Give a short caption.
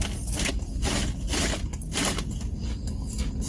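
Crisp potato chips crunching as they are chewed, in irregular sharp crackles.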